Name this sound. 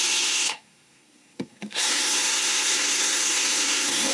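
cordless drill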